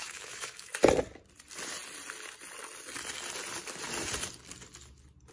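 Clear plastic bag crinkling as it is handled and a metal desk clamp is taken out of it, with one sharp knock about a second in. The crinkling dies away near the end.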